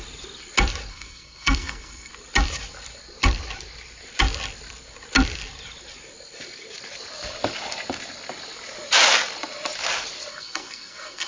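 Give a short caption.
A long wooden pestle pounds rice grain in a hollowed-log wooden mortar.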